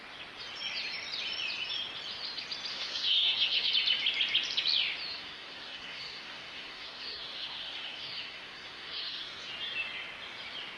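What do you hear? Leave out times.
Several songbirds singing in a spring broadleaf forest, with many short chirps and phrases.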